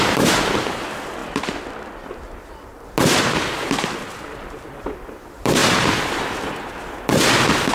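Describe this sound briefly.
Aerial fireworks bursting overhead.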